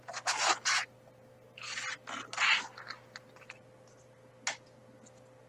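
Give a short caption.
Pages of a hardcover picture book being handled and turned.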